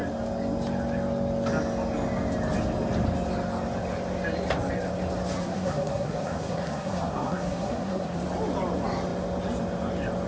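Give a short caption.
Steady hum inside an SMRT C151 train car, holding several constant tones throughout, with passengers talking in the background.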